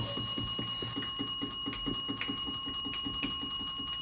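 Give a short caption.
An alarm bell rings continuously with rapid, even strikes.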